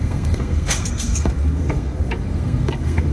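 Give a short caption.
Steady low road and engine rumble heard inside the cabin of a moving car, with a few light, irregular ticks over it.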